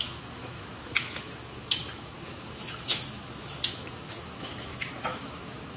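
Snow crab leg shells being cracked and snapped apart by hand: a string of short, sharp cracks, about seven spread over several seconds.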